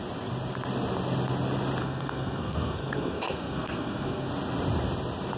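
A newborn baby sucking on its fist: faint, scattered wet clicks and smacks over a quiet, steady room hum.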